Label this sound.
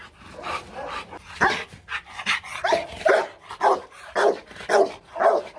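dog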